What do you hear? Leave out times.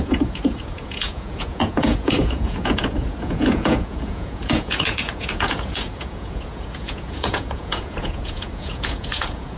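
Irregular light clicks and taps of a small screwdriver working tiny screws out of a metal bracket inside a plastic tablet housing, with small parts being set down on the table.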